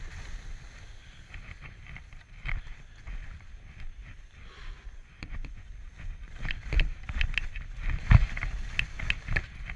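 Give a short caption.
Skis sliding and scraping over snow, the hiss swelling in surges with each turn and dropping back on the gentler stretches.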